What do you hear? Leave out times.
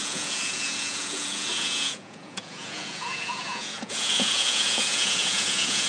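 Cordless drill spinning a toothed scraper bit inside a coconut shell, grinding out the coconut meat in shreds, with a steady motor whine.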